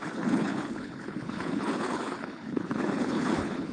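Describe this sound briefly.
Skis sliding over a groomed snow piste at speed, with wind rushing over the microphone.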